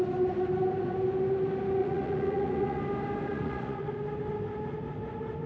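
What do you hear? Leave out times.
Berlin S-Bahn class 485 electric train accelerating away from a station, heard from inside a carriage.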